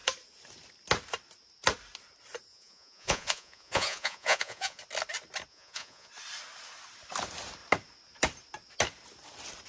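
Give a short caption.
Repeated chopping.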